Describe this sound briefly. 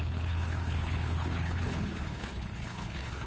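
Vintage Allis-Chalmers tractor's four-cylinder engine running steadily.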